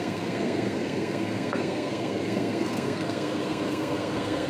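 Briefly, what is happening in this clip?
A steady mechanical hum of kitchen background noise, with a few faint, brief clicks.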